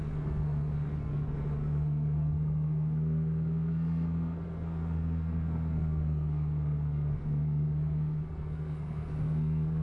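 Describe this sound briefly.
A vehicle's engine running steadily under load at road speed, heard from inside the cab with road noise.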